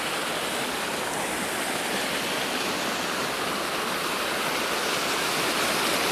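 Water from an overflowing, rain-swollen pond rushing and pouring over its edge like a small waterfall: a steady, unbroken rushing noise that grows slightly louder near the end.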